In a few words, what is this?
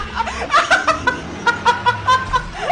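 laughter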